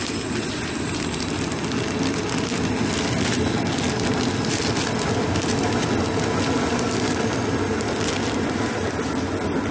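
Clear plastic bag crinkling as fingers press and handle the folded T-shirt inside, many small crackles over a steady low background noise.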